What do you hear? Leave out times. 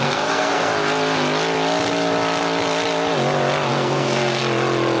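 Rock bouncer's engine revving hard as it climbs a steep dirt hill, the revs rising and falling over and over, with several sharp drops as the throttle is lifted and reapplied.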